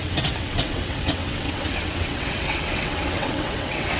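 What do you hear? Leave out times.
LMS Black 5 4-6-0 steam locomotive 45212 passing close with its train of coaches.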